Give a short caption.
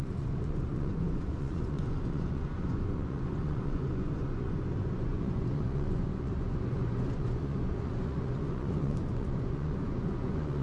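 Renault Twingo I's 1.2-litre four-cylinder petrol engine running with road noise as the car drives along.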